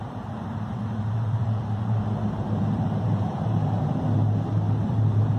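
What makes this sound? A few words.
sky drone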